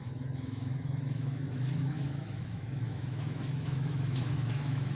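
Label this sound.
motor vehicle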